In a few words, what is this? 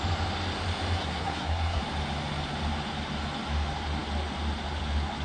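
diesel train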